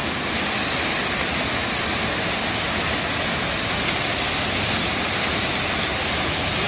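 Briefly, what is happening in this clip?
Waterfall plunging into its pool: a steady, even rush of falling water that does not change.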